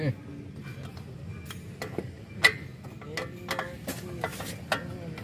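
Scattered small metallic clicks and clinks from drum-brake parts being handled and fitted on a car's rear brake backing plate, a few sharper ones spread irregularly, the loudest a little under two and a half seconds in.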